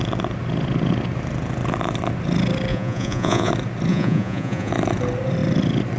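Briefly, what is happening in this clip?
A domestic cat purring steadily while being stroked.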